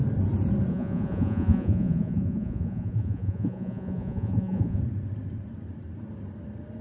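Road vehicle engine running in traffic, its pitch rising and falling as it speeds up and slows, growing quieter in the last couple of seconds.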